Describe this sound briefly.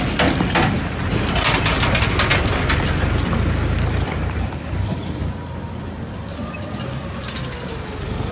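An engine running steadily.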